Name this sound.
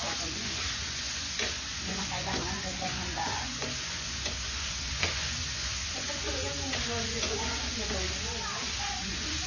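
frying pan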